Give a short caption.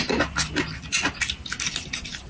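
Close-miked chewing and mouth sounds of a person eating salmon and tomato: a steady run of irregular wet clicks and smacks, with a few louder clicks here and there.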